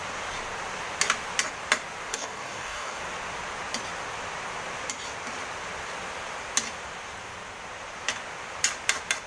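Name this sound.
ladle and wok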